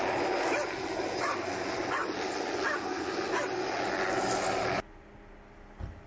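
Steady noise of a light helicopter flying overhead, with a dog barking about once every second. The sound drops away suddenly about five seconds in, and a single low thump follows near the end.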